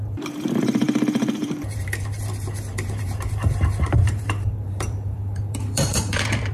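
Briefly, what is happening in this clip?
A small utensil stirring dressing in a small ceramic cup, clinking and scraping against the sides.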